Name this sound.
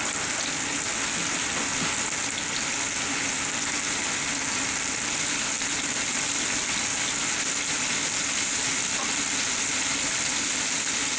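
deep frying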